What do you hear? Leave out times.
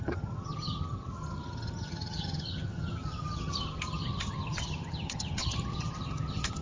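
Outdoor ambience.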